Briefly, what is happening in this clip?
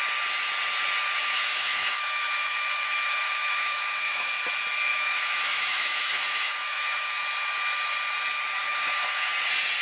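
Handheld hairdryer running on its warm setting.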